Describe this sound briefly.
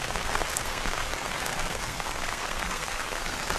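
Heavy rain falling steadily: a dense, even hiss full of small drop ticks.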